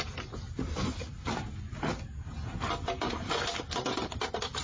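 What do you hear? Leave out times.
Rustling and irregular clicks and splats as a wet mesh net trap is shaken out over a stainless steel basin, small fish dropping into the basin, over a steady low rumble.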